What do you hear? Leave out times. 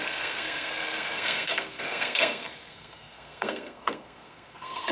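Water poured into a glass, with scattered knocks.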